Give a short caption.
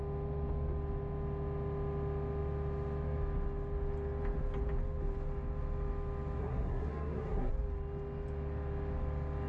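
Hitachi ZX48U mini excavator running steadily while the boom and bucket dig at the bank: a constant diesel engine drone with steady whining tones over it.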